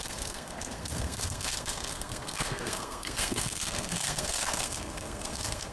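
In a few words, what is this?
card pack wrapper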